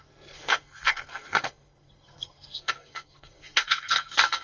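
Plastic housing halves and circuit board of a handheld thermal imager clicking, knocking and rubbing as they are handled. The clicks and scrapes come in a cluster of about a second and a half, then a pause, then a denser cluster near the end.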